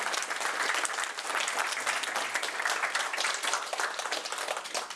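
Audience applauding: a dense, steady run of hand claps that stops abruptly at the very end.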